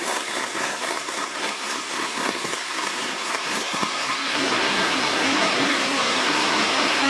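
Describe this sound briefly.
Fiber laser engraving machine at work on a metal slide: a rapid, crackling buzz.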